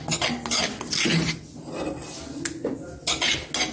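A metal spoon scraping around a marble mortar, stirring green chili and coriander chutney: a run of short scraping strokes, with a quieter spell in the middle, then more strokes near the end.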